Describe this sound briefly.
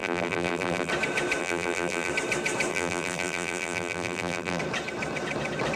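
A running machine: a fast, even mechanical clatter over a steady whine.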